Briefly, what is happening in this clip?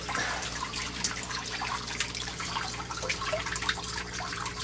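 Steady trickling and splashing of running water, over a low, even electrical hum.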